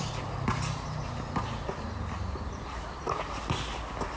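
A basketball bouncing on an outdoor hard court during a pickup game: about five sharp, irregular thumps, the loudest about three and a half seconds in.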